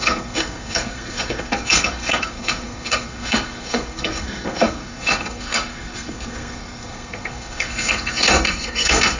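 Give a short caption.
Hand air pump of a vintage gasoline blowtorch being worked to pressurise the fuel tank.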